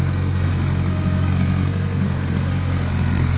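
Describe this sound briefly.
Doosan wheeled excavator's diesel engine running steadily.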